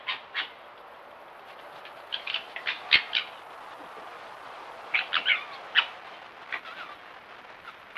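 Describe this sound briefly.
Red foxes calling while they play: short, sharp, high yelps and chatters in five quick bursts of several calls each, over a steady hiss.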